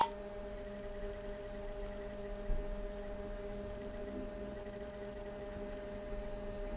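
70mai A500S dash cam buttons pressed over and over to step the clock's minutes up, each press giving a short high-pitched tick, in quick runs of about eight to ten a second with short gaps between runs. A brief louder sound comes at the very start, and a faint steady hum runs underneath.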